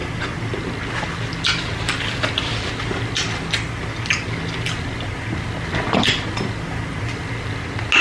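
A few scattered small clicks and cracks as a king crab leg is handled and dipped, then near the end one loud sharp snip of kitchen scissors cutting through the crab leg's shell.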